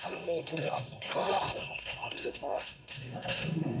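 Tableware clinking and clattering on a dining table in a run of short, sharp clinks, with voices chatting underneath.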